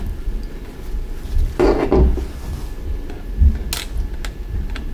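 Light handling sounds of plastic and cardboard: a short scrape about two seconds in, then a sharp click about four seconds in and a few faint ticks.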